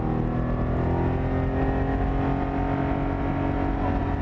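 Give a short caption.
Porsche 718 Cayman GT4's 4.0-litre flat-six heard from inside the cabin on track, its note rising under acceleration and falling off under braking several times, over steady road and tyre noise.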